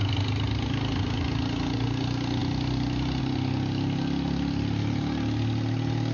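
Swaraj 855 tractor's three-cylinder diesel engine running steadily at a slow road pace, its pitch wavering only a little, heard from the driver's seat.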